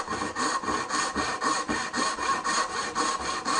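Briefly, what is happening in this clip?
Brass-backed dovetail saw cutting by hand down the tail lines of a through dovetail in a board clamped in a vise, in quick, even strokes.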